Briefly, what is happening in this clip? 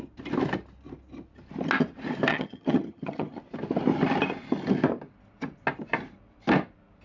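Wooden offcuts knocking and clattering against each other as they are rummaged through by hand in a plastic crate.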